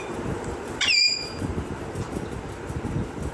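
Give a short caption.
Alexandrine parakeet calling: about six loud, harsh squawks and whistled calls, some ending in short falling whistles.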